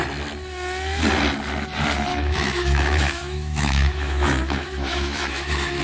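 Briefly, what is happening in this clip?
XL Power Specter V2 electric RC helicopter flying 3D aerobatics: the brushless motor and main rotor whine, their pitch bending up and down again and again as the head is loaded and unloaded through manoeuvres, over a steady low rumble.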